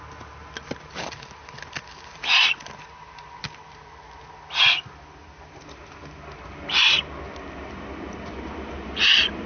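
Eurasian eagle-owl chicks giving their hoarse, hissing begging call four times, one about every two and a quarter seconds, with faint ticks and rustles between calls.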